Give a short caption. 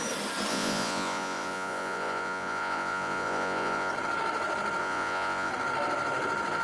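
A small electric motor runs with a high whine over a hiss.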